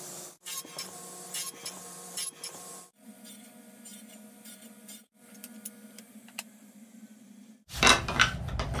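Wood being handled and worked by hand: a rubbing, scraping noise with small ticks, then a quieter stretch with a steady low hum and a few clicks. Near the end come louder knocks and clatter as the half-lapped wooden frame pieces are handled on the bench.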